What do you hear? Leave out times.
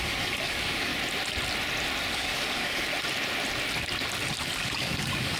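Water lapping and trickling at a lake's rocky edge.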